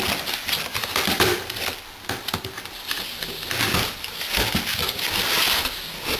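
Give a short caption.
Cardboard box being opened by hand: flaps scraping and rubbing against each other, with sharp taps and knocks.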